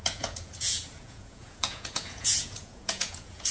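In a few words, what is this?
hand tools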